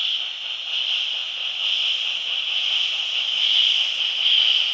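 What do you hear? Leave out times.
ČSD class 354.1 tank steam locomotive 354.195 pulling away with its train and hissing loudly, steam venting from its open cylinder drain cocks.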